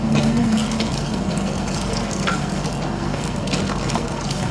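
Spice paste sizzling in a pot on a gas burner while a little watery blended paste is poured in from a blender jar, with a few light clicks.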